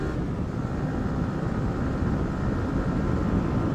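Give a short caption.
Yamaha R15 motorcycle accelerating hard through the gears.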